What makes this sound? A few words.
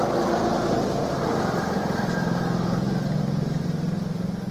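vehicle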